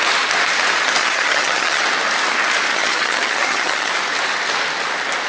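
A large audience applauding, a dense steady clatter of many hands clapping that begins to die down near the end.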